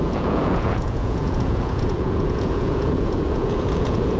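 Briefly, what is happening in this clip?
Wind rushing over the microphone of a bicycle-mounted camera on a fast downhill ride: a steady, loud low rumble with no let-up, mixed with road and tyre noise.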